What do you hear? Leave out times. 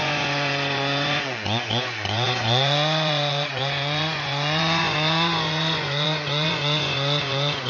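Husqvarna 395XP 94 cc two-stroke chainsaw with a 1.20 m bar ripping a log lengthwise into planks, its engine speed repeatedly dipping and recovering under the load of the long cut.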